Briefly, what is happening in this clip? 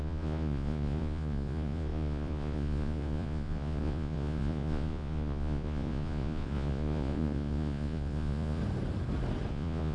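Steady wind buffeting the microphone over the low rumble of a car being driven, a dense, even noise with no distinct events.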